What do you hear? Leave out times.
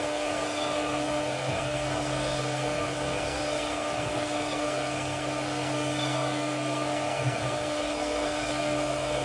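Steady whirring hiss of an electric motor-driven machine, with a constant hum underneath.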